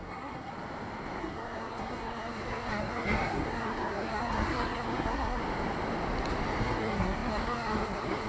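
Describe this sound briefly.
RC model plane's ASP .52 two-stroke glow engine running, one engine of the twin having died.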